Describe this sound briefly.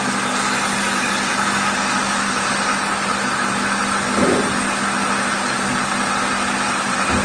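Water Net RO 250 Super commercial reverse-osmosis plant running, its high-pressure pump motor giving a steady, even hum with a constant hiss.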